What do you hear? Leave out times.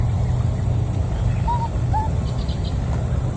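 Outdoor background sound: a steady high-pitched hiss and a low rumble, with a few short, faint chirping calls scattered through it and an occasional soft click.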